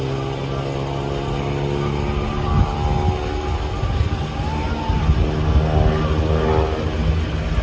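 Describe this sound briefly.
An engine running steadily with a low drone.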